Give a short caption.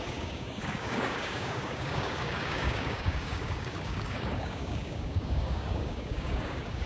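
Wind buffeting the microphone as a steady low rumble.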